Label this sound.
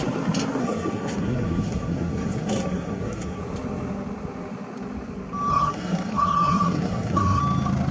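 reversing alarm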